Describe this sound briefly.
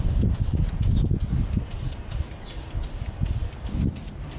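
Aerosol can of sealer primer spraying in repeated short hisses, broken by many brief pauses, with a few low thumps in between.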